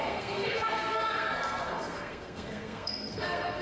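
A basketball bouncing on a hardwood gym floor, dribbled by a player at the free-throw line, with spectators' voices echoing around the hall.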